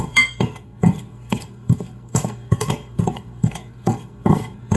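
Two table knives cutting frozen butter into flour in a glass mixing bowl: the blades chop through the crumbly mix and clink against the glass about twice a second.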